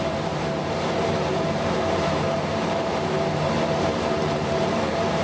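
BAe Jetstream 31's twin Garrett TPE331 turboprop engines running at low power while the aircraft taxis, heard from inside the cabin: a loud, steady drone with a constant whine over it.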